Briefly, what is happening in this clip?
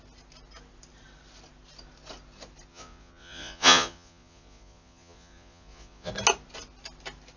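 Stiff brush rubbing and scratching over the Atlantis sewing machine's needle and bobbin area to clear out lint, with scattered small clicks and taps as hands work over the machine. A few louder brief swishes stand out among the soft rubbing.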